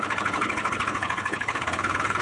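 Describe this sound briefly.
A low steady hum.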